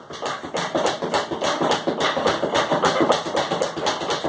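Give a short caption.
Speed bag being punched in a fast, steady rhythm, rattling against its rebound platform.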